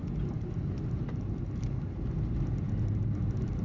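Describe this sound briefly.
Steady low rumble of a road vehicle on the move: engine, tyre and wind noise.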